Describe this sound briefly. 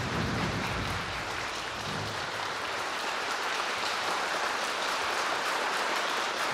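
Audience applauding.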